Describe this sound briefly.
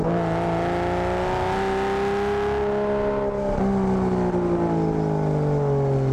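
Porsche Boxster with a tuned exhaust driven hard up a winding road, its engine note repeatedly climbing in pitch under acceleration and falling away as it slows.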